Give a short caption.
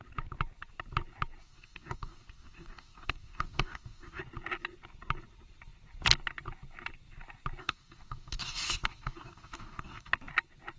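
Wind buffeting an action camera's microphone, with a steady rumble and many irregular handling knocks and rustles as the camera is carried along.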